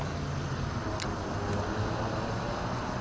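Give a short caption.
Road traffic passing nearby: a steady low rumble of engines and tyres.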